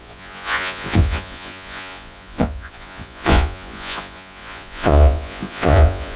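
Axe blows splitting a piece of dead, dry cedar: about six sharp chops with a dull thud, irregularly spaced, the last three heavier.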